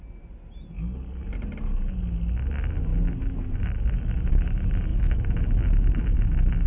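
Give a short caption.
Car engine and road noise, heard from inside a moving car.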